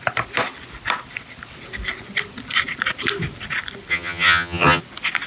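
Thick green slime in a plastic tub being poked and squeezed with a finger, making irregular sharp clicks and small pops.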